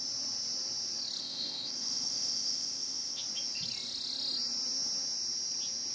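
Steady high-pitched chirring of insects, dipping slightly lower in pitch twice, over a faint low buzzing of honeybees clustered on a wall with a bee-hunting wasp hovering in front of them.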